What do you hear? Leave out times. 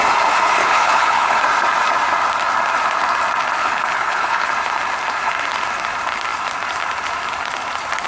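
Light rain pattering in many small ticks.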